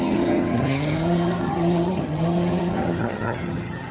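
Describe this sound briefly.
Rally car engine revving hard as the car accelerates through the gears, the pitch climbing and dropping back at each shift several times over, with tyre noise on the loose surface.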